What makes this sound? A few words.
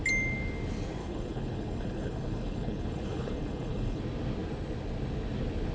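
freight train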